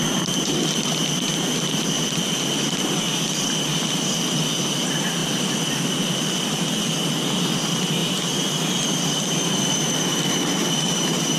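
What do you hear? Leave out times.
A steady, high-pitched insect drone throughout, with scattered clicks and knocks from handling a spinning rod and reel.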